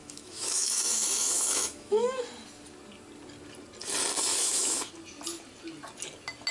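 A person slurping noodles with a loud suck, twice, each about a second long, followed by a few light clicks of chopsticks against a bowl near the end.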